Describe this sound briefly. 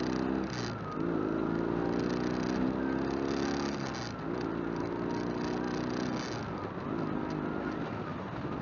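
Motorcycle engine accelerating away.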